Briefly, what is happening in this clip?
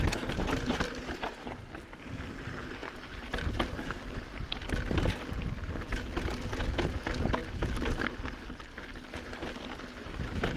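Mountain bike riding down rough dirt singletrack: tyres rumbling over dirt and roots, with a steady stream of rattles and knocks from the bike.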